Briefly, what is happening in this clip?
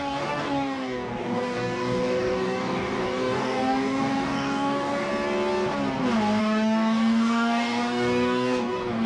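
Honda Civic EG6's four-cylinder engine at high revs, heard from inside the cabin on a race track.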